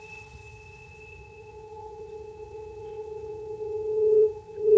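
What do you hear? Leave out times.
A 426.6 Hz tuning fork sounding a steady pure tone over a resonance tube lowered into a water column.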